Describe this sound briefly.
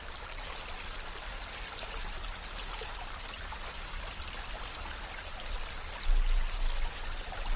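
Shallow creek water running and trickling over rocks, a steady rushing hiss. Low wind rumble buffets the recorder's microphone.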